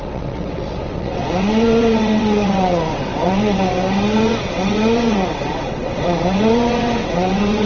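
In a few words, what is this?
chainsaw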